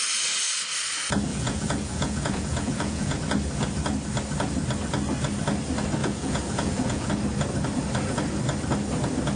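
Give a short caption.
Two-foot narrow-gauge steam locomotive hissing loudly as steam escapes from around its cylinders.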